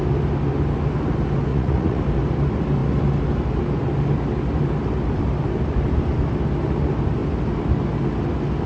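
A 2013 Bard 3.5-ton wall-hung heat pump running steadily in cooling mode. The outdoor fan makes an even rushing noise over a low, steady hum.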